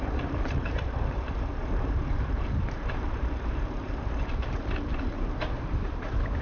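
Steady rushing noise of a bicycle ride on a city street: wind on the microphone and tyres rolling on rough asphalt. A few sharp clicks or rattles are heard, the clearest about five and a half seconds in.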